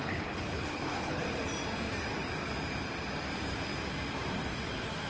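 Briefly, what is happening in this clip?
Steady hum of an underground metro station platform, mostly ventilation and machinery, with a faint high whine and a low murmur of voices.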